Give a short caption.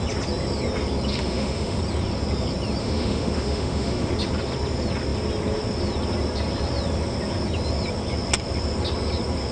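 Steady high-pitched chorus of insects over a low rumble.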